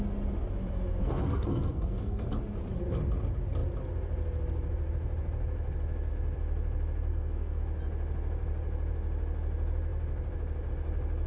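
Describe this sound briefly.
Front-load garbage truck's engine running, heard from inside the hopper.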